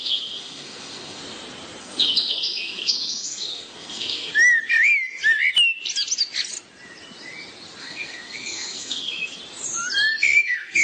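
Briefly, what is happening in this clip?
Birdsong: several birds chirping and calling over a soft hiss.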